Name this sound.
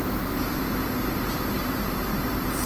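fan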